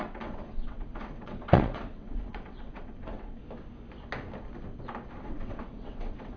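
Back cover of a Samsung LCD TV being settled into place and shifted by hand: scattered knocks, clicks and scrapes, with the loudest thump about two seconds in.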